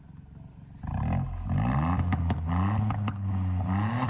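Ford Fiesta ST Mk8's 1.5-litre turbocharged three-cylinder engine, breathing through a Milltek exhaust, idling and then blipped in several quick revs from about a second in. Sharp pops and crackles come out of the exhaust on the overrun between revs, a bit of "gunfire".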